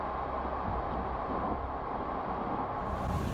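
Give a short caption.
Hurricane-force wind with driving rain, a loud, steady rush.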